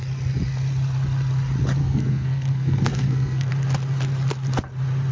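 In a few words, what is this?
bubble wrap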